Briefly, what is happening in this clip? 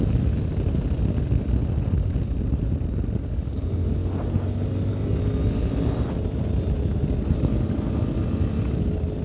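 Yamaha Ténéré 250's air-cooled single-cylinder engine running under way on a gravel road, mixed with wind and tyre noise.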